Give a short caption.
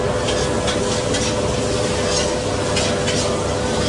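A cooking utensil stirring and scraping in a pot.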